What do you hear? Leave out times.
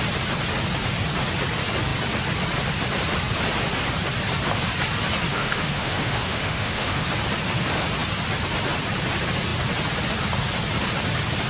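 Insects in the forest keeping up a steady, high-pitched drone without a break, over a soft even hiss of outdoor background noise.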